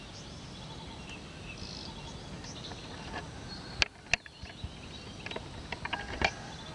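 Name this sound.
birds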